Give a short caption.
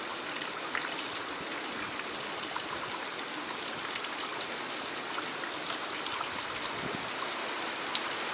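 Steady hiss of flowing stream water in a rocky gorge, with a few faint clicks.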